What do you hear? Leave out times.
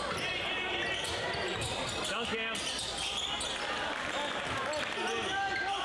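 A basketball dribbling on a hardwood gym floor during play, with many voices from players and spectators echoing in a large gym.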